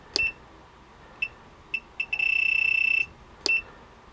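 ToAuto DS882 soldering station's keypad beeper: several short high beeps, one steady beep about a second long, then one more short beep with a light click, as the down button is pressed to lower the set temperature. Each beep confirms a button press.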